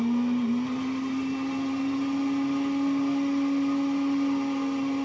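Electric countertop blender switched on, its motor rising in pitch as it spins up and then running at a steady hum, blending milk with sugar.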